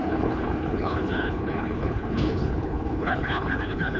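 Outdoor park ambience: birds chirping in short repeated calls over a steady low rumble of wind and distant traffic.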